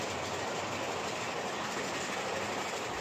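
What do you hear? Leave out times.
Big Thunder Mountain Railroad's mine-train roller coaster running along its track.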